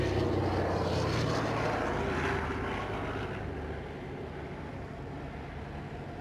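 Douglas DC-3/C-47 Dakota's twin Pratt & Whitney R-1830 radial engines and propellers droning at power in a low pass. The sound is loud at first, then fades from about halfway through as the aircraft climbs away.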